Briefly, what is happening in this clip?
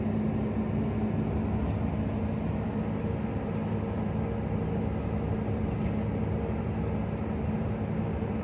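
Steady drone of a moving vehicle's engine and road noise, heard from inside the cabin.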